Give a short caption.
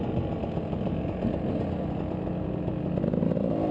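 Enduro dirt bike engine heard from on board, revving up and down again and again, its pitch rising and falling as the rider accelerates, shifts and backs off.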